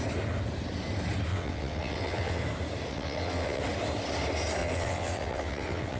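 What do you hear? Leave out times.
Double-stack container freight train's well cars rolling past close by: a steady loud rumble with the rhythmic clickety-clack of wheels over rail joints.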